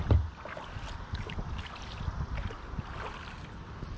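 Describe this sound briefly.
Water lapping and trickling against the hull of a Wilderness Systems Tsunami 120 touring kayak as it is paddled, with scattered drips and small splashes over a low rumble.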